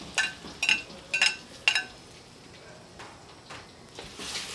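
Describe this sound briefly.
Minced garlic and raw ground meat sizzling in a hot wok over a gas flame, with a steady hiss.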